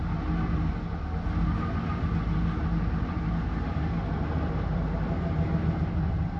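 Supercharged 383 stroker small-block V8 of a 1956 Chevy 3100 pickup running at a steady low idle, carrying on as the truck creeps forward and turns away.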